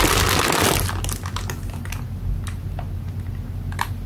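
Plastic mailing bag crinkling as it is handled for about the first second, then a few faint ticks and a short click near the end.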